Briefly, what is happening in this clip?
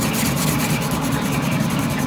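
Wax crayon shading on paper: a faint, steady scratchy rubbing.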